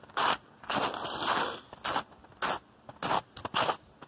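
Footsteps crunching through snow at a walking pace, about six steps.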